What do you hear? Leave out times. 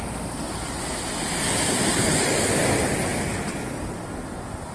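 Lake waves washing in.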